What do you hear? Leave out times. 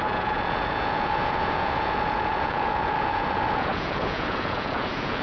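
FPV racing quadcopter's motors and propellers whining at a steady pitch over a loud rush of wind and prop noise.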